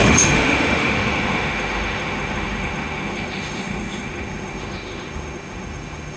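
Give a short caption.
Rheem Classic 14 SEER three-ton central air-conditioner condenser running.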